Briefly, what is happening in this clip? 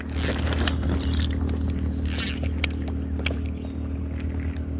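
Shimano Sienna 1000FG spinning reel being handled and wound, with scattered sharp mechanical clicks and rattles over a steady low rumble.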